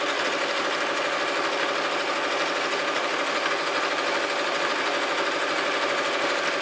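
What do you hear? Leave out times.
Electric sewing machine running at a steady speed, stitching a folded hem along a fabric panel.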